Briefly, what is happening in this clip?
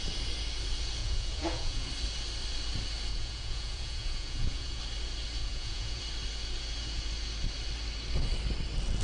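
Instant Pot electric pressure cooker's steam-release valve hissing steadily as the last of the pressure vents in a manual quick release.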